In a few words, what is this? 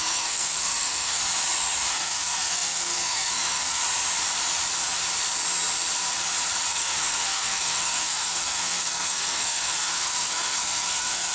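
angle grinder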